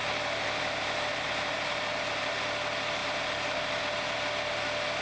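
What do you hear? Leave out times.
Wood-Mizer LT40 Wide sawmill's diesel engine running steadily.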